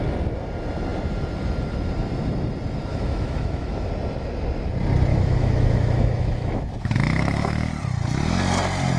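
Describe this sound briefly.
Motorcycle running at road speed with a steady rush of wind and road noise over the mounted camera's microphone.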